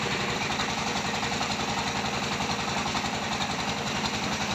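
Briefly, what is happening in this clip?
Small engine driving a homemade pan-type cement mixer, running steadily with a fast, even pulse as its star-shaped paddle churns wet concrete mix in the steel drum.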